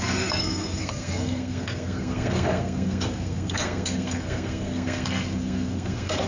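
Knife and fork clinking and scraping on a white plate as grilled fish fillets are cut, several scattered clicks. Under it runs a steady low hum with a faint sizzle of kitchen background.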